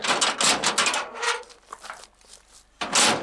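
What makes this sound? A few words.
trash bin latch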